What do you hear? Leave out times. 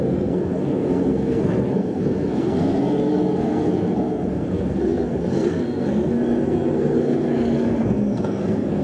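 Motors of several fishing skiffs running close by, a steady rumble whose engine note rises and falls a few times as the boats manoeuvre and pull the nets.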